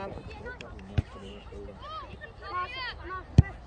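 A football being kicked: a sharp thump about a second in and a louder one near the end, with distant shouting from players and spectators around it.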